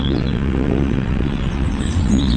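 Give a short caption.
Wind rumbling on the microphone, with small birds chirping here and there in short, high calls.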